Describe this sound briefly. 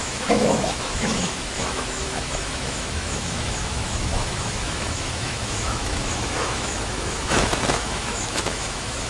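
Two American bulldogs play-fighting, their dog noises coming in short bursts.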